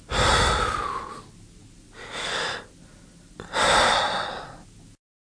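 Three long, airy swells of noise like heavy breaths, the first and last loudest, with a small click between the second and third. The sound cuts off abruptly a little after five seconds in.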